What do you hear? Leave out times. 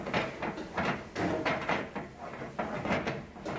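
Heavy metal sauté pan of sauced farfalle being jerked and knocked against the stove grate to toss the pasta without lifting it.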